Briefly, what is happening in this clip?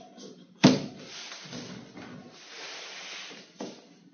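Workshop handling sounds: a string of knocks and clicks.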